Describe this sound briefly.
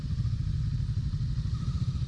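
Motorcycle engine running steadily at low speed on a dirt track, a constant low drone with wind and road noise on the bike-mounted microphone.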